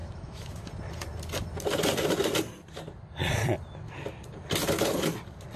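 A metal door mail slot clacking and envelopes rustling as mail is pushed in through the flap and shoved back out from inside by a cat. There are scattered clicks and three short bursts of clatter.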